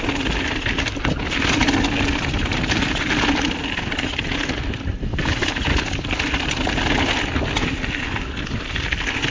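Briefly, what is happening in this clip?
Mountain bike riding down a loose gravel trail: tyres crunching and rattling over stones and the bike clattering, with wind buffeting the camera microphone.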